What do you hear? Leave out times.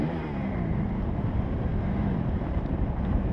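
Suzuki motocross bike's engine, heard from the rider's helmet camera, revving hard and repeatedly climbing and dropping in pitch as the rider accelerates, shifts and backs off over the dirt track.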